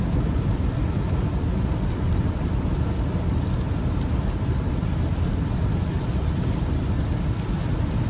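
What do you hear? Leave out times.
Thunderstorm.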